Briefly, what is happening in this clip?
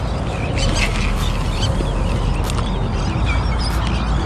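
A large flock of seabirds calling continuously, many short, overlapping cries, over a low rumble of wind on the microphone.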